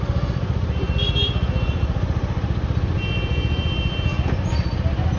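Motorcycle engine idling steadily while stopped in city traffic, a low even rumble. Faint high tones from the surrounding traffic sound briefly about a second in and again for about a second from three seconds in.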